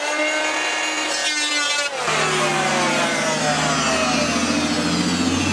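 Bosch random orbital sander running on a pine board, its motor a steady whine. About two seconds in, the sound changes abruptly to a lower hum whose higher tones slowly fall in pitch, running until just before the end.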